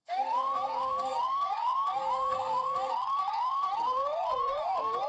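Emergency alert siren from a UAE EAS alarm video: rapid rising whoops repeated a little over twice a second, with a steady low tone sounding twice underneath. About three and a half seconds in, a slower wavering siren tone joins.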